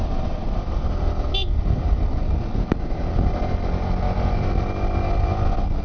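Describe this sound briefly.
Yamaha sport motorcycle's engine pulling along the road, its pitch rising and falling several times as the rider accelerates and eases off through corners. Heavy wind rumble on the action-camera microphone runs underneath.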